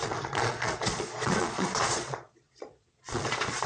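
Clear plastic hair packaging crinkling and rustling in irregular bursts as the bag and hair are handled, cutting out to silence for about half a second just past halfway.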